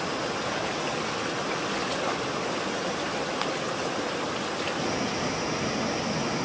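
Shallow stream flowing and babbling over rocks, with a few faint splashes from wading feet. A thin, steady high tone joins about two-thirds of the way through.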